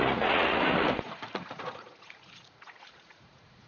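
Shallow water splashing and sloshing as a person steps out of a kayak and pulls it toward the bank, stopping abruptly about a second in, followed by a few fainter splashes.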